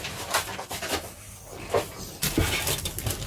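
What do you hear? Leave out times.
Sheets of paper rustling and crinkling as a kit's instruction sheets and pull-out pages are handled, with scattered clicks and a few sharper knocks.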